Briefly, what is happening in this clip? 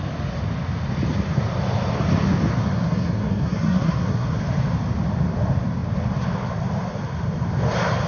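Airbus A320 jet engines rumbling steadily on the landing rollout, with the thrust reversers deployed.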